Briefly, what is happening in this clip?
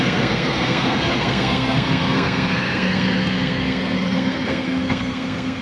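Passenger train passing close by: a steady rumble and rattle of steel wheels on rail, with a low steady drone underneath.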